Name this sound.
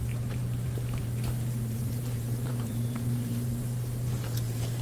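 griddle sizzle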